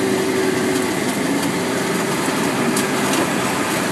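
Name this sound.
vehicle interior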